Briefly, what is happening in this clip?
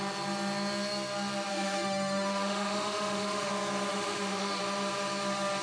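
Hum of an X8 octocopter's eight Rc Tiger U5 400kv motors spinning 15-inch carbon fibre propellers, hovering and manoeuvring while carrying about 5 lb of extra test weight. It is a steady, many-toned drone with a throbbing beat where the motors drift in and out of step.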